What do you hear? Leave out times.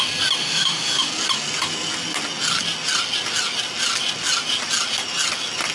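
Mechanical toy poodle running: a fast, even run of clicks from its mechanism with a high squeaky yapping tone pulsing along with them, louder in a few stretches.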